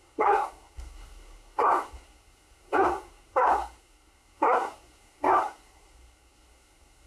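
Rottweiler barking six single barks, roughly one a second with short gaps, at a radio-controlled toy car.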